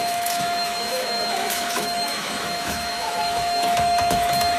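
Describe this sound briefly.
Bissell vacuum cleaner running with a steady motor whine while sucking up crunchy debris, the bits crackling and clattering as they go up the wand.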